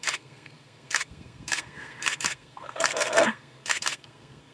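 Single-lens reflex camera shutter firing: a string of sharp clicks at uneven intervals, about eight or nine in all, with a quick run of shots about three seconds in.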